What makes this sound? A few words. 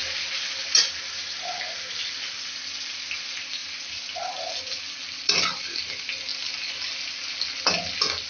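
frying onions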